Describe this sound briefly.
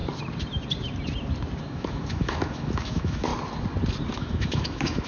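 A doubles rally in a racket sport.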